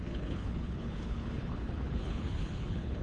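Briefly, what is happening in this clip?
Wind and road rush on a bicycle-mounted action camera's microphone while riding a road bike in traffic.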